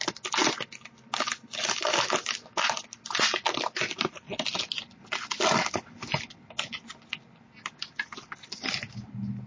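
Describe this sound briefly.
Trading card pack wrapper being cut open with scissors and torn, the wrapper crinkling and rustling in irregular bursts.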